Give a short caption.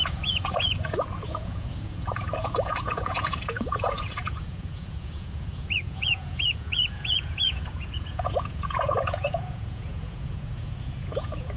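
Duckling peeping in repeated runs of quick, high cheeps. Other lower-pitched calls and knocks come between the runs, over a steady low hum.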